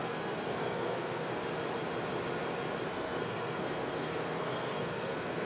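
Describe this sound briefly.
Ship's engine-room machinery running: a loud, steady drone with a few constant whining tones on top.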